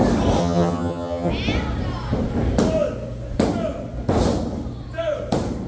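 A wrestling ring: four sharp slaps on the ring mat, under shouting from a small crowd. They fit a referee's pinfall count.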